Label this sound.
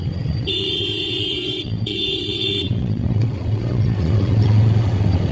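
vehicle horn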